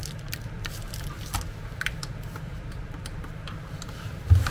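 Scattered light clicks of the lift's plastic hand-pendant buttons and control box being handled, over a steady low hum, with two dull thumps about four seconds in. No motor runs: the control unit does not respond to the buttons.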